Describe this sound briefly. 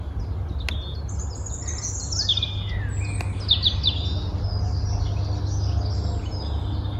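Several birds singing and chirping from the surrounding trees, with many short trills and chirps overlapping, over a steady low rumble.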